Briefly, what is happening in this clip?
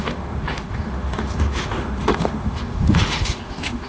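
Basketball bouncing on a concrete driveway: a few sharp, irregularly spaced smacks.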